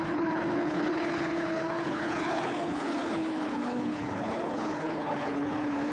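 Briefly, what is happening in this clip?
A pack of modified sedan race cars on a dirt speedway, several engines revving up and down over one another as they go through the turns.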